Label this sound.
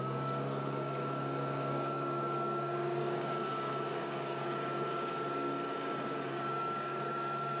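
vacuum cleaner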